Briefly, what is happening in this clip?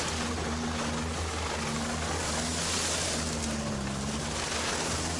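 All-terrain vehicle's engine running under load while driving, its pitch dipping and rising with the throttle over a steady rush of noise.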